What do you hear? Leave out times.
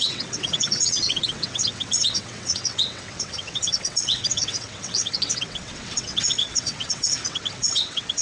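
European goldfinch singing: a fast run of twittering notes and buzzy trills, with a few short pauses.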